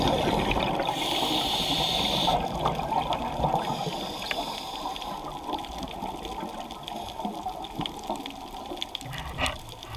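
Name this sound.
scuba bubbles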